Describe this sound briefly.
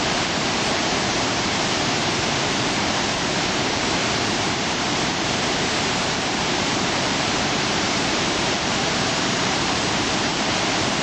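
Spokane River falls running high near flood stage: a steady, unbroken rush of white water.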